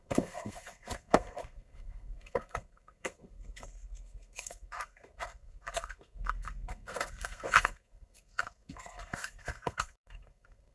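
Hands handling the contents of a cardboard box: crinkling of paper and plastic packaging with scattered knocks and clicks, in irregular bursts that stop shortly before the end.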